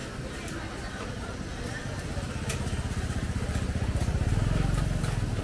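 A motorcycle engine passing close by, growing louder to a peak near the end and then beginning to fade.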